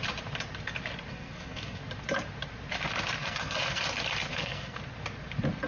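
Mixed berries poured from a plastic bag into a blender cup: a run of small clicks and rattles with the bag crinkling, thickest about halfway through, with a couple of sharper knocks.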